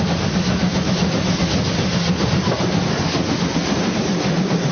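German class 52 steam locomotive, No. 52 8038, working a train along the line: a steady, heavy rumble of engine and wheels on the rails, with hiss above it.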